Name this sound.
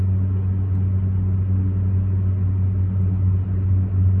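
room hum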